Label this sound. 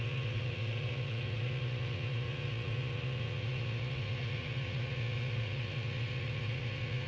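machine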